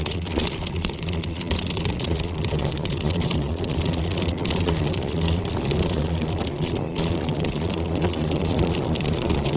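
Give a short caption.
Mountain bike tyres rolling over a loose gravel and dirt trail, with a constant rush of wind on the camera microphone and frequent small rattles and knocks from the bike as it picks up speed downhill.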